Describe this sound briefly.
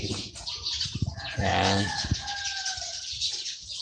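Birds chirping.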